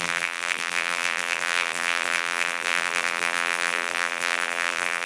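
Audience applauding: many hands clapping, starting just after the start and holding steady.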